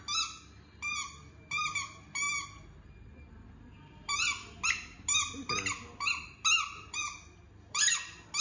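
Yellow spiky rubber squeaky ball squeaking over and over as a German Shepherd bites and chews it, a short high squeak about every half second, with a pause of about a second and a half near the middle.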